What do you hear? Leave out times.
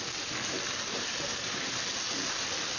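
Papaya leaves stir-frying in oil in a metal wok: a steady sizzle, with scattered knocks and scrapes as a wooden spatula turns the greens against the pan.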